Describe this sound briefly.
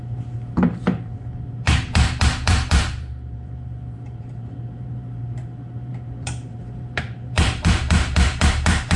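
Scattered metal clicks and knocks from working on a vintage toaster's chrome-and-steel mechanism.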